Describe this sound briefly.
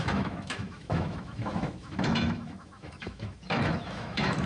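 A white rhino calf bumping and stamping about in a transport crate and pole enclosure.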